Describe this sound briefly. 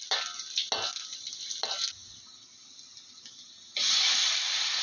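Food frying in hot oil with a steady sizzle while a wooden spatula stirs and scrapes it around the pan. The sizzle cuts in and out several times, with quieter stretches of knocking and clattering in between.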